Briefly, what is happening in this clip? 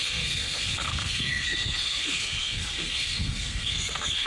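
Birds chirping and tweeting over an outdoor background hum.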